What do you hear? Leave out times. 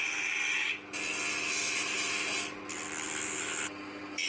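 Handheld rotary tool with a small sanding drum running with a steady hum, broken by about six bouts of grinding as the drum sands the wooden side of a miniature drawer.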